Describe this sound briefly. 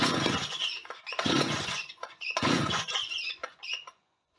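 A few light clicks.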